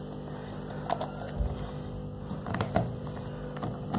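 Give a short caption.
Plastic aquarium bio balls clicking against a small plastic container as they are dropped in and handled: scattered light clicks over a steady low hum.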